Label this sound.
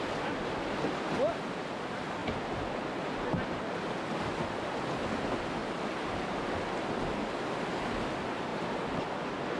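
rapids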